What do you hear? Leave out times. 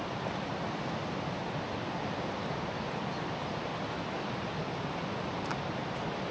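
The Iller River rushing in flood at very high water, a steady, even rush of fast-flowing water, with a couple of small clicks.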